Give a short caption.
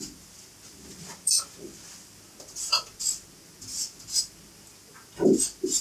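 Felt-tip marker writing on a whiteboard: short, scattered pen strokes across the board.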